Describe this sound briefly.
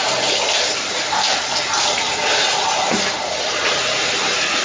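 Handheld shower head spraying water steadily over a wet Shetland sheepdog's long coat, rinsing the shampoo out.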